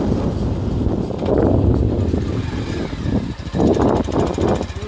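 Wind rushing over the microphone of a moving motorbike, with the bike's low engine rumble underneath. Short louder bursts come about one and a half seconds in and again about three and a half to four and a half seconds in.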